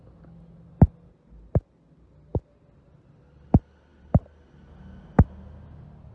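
Six sharp thumps at irregular intervals, about a second apart, over a faint low hum.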